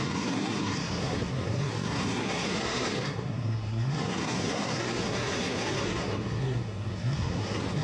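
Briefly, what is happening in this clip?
Demolition derby car engines revving up and dropping back over and over, several engines sounding at once.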